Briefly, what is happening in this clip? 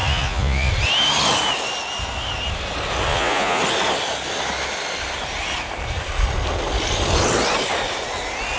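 Brushless electric motor of an Arrma Fireteam 1/7 RC truck, a Hobbywing 4082 2000 kV, whining as the truck runs at high speed on a tall 25-tooth pinion.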